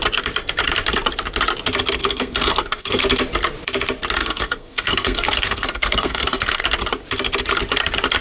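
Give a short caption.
Fast touch-typing on a mechanical keyboard with stock Gateron Brown tactile switches: a dense, rapid run of key clacks with a few short pauses.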